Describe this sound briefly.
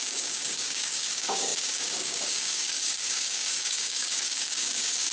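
Margarine melting and sizzling in a hot non-stick frying pan, a steady hiss. A few short knocks sound over it, two of them sharper than the rest.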